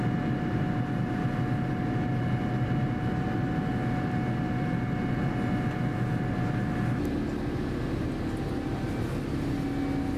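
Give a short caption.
Cabin noise of an Airbus A350-900 climbing out after takeoff: the steady drone of its Rolls-Royce Trent XWB engines and airflow, with several steady whining tones.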